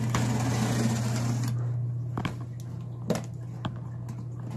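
Box cutter slicing packing tape along the seam of a cardboard shipping box: a scratchy rasp for about the first second and a half, then a few sharp clicks and taps, over a steady low hum.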